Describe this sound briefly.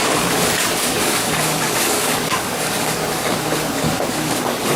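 Zipper on a snake-tail body suit being worked.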